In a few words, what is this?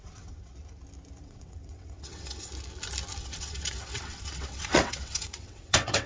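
wood stove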